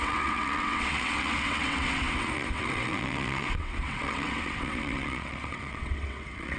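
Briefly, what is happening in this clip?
Onboard sound of a motocross race bike's engine, revving up and dropping back again and again as the rider accelerates and shifts along the track, over a constant low rumble.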